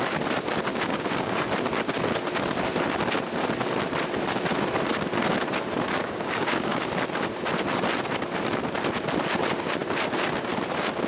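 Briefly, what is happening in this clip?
Wind buffeting the microphone on a rigid inflatable boat under way at sea, over a continuous rush and splash of water along the hull. It is a steady, loud, gusty noise with no pauses.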